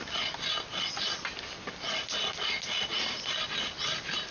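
A utensil scraping and rubbing in a cooking pot as noodles are stirred: a run of short rasps, with a few sharp clicks about halfway through.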